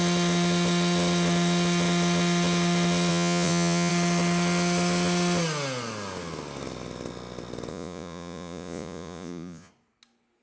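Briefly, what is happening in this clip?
Kawasaki 24 cc two-stroke brush cutter engine on a test run.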